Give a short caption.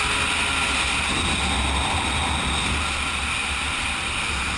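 Kreidler two-stroke moped engine running at a steady cruising pitch, with low wind rumble on the microphone.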